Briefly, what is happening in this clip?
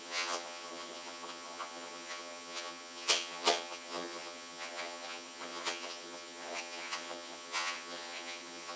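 Cardboard jigsaw puzzle pieces being handled, slid and pressed together on a tabletop: faint, irregular light clicks and taps.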